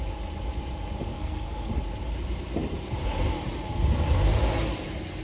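Van engine running as the van starts to pull away, the engine sound and a hiss of tyres on wet pavement swelling about three to four seconds in.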